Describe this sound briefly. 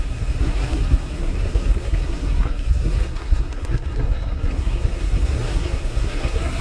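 Diamondback Sync'r mountain bike riding down a dirt trail: heavy wind rumble on the microphone over tyre and trail noise, with a steady hum and a few sharp knocks as the bike hits bumps.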